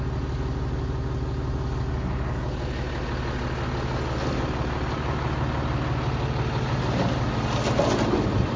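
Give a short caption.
Scania T113 concrete mixer truck's diesel engine idling steadily, with a few clanks and knocks.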